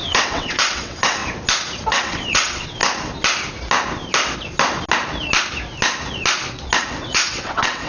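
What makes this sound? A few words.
hammer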